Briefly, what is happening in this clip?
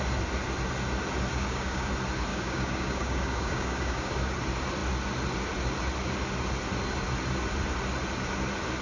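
Cockpit sound of a Bombardier Dash-8 Q400: its Pratt & Whitney PW150A turboprop engines and propellers running steadily at low power on the ground. It is an even drone with several fixed low hum tones over a rumble.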